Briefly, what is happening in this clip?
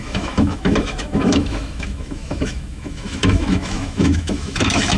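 Irregular clicks, taps and light knocks from hands working on the metal and plastic lock linkage inside a BMW E36 front door cavity, with handling noise close to the microphone.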